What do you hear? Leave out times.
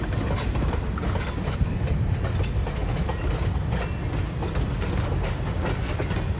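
Passenger train rolling past.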